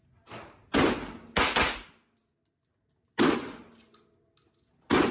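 Gunshots at an indoor shooting range: four loud, irregularly spaced shots, each trailing off in a short echoing tail, with a fainter shot just before the first.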